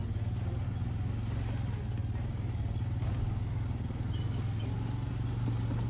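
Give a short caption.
An ATV (quad) engine running steadily, a low even drone.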